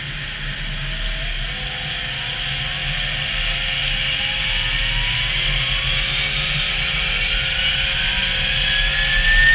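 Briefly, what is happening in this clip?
Helicopter turbine engine spooling up at start-up: a whine that rises steadily in pitch and grows louder.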